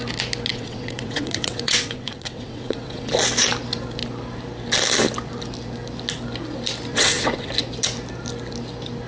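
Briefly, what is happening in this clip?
Dungeness crab leg shells being cracked and pulled apart by hand, with sharp snaps and crunches at irregular intervals, mixed with biting and chewing of the crab meat.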